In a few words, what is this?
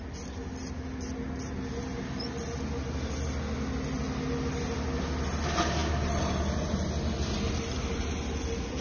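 truck engine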